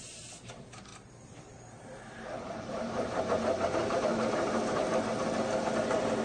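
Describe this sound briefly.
Seat and guide machine's spindle motor running steadily as it drills out stripped stud holes in an aluminium Fiat 124 cylinder head.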